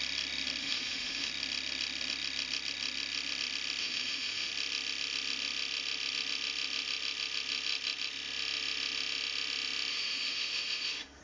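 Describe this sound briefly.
Gouge-type turning tool cutting into a spinning wooden box blank on a wood lathe, hollowing the inside: a steady hissing, tearing cut with a fast even flutter from the rotation, throwing off shavings.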